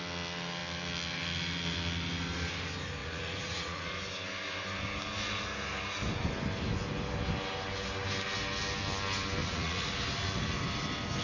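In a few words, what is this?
snowmobile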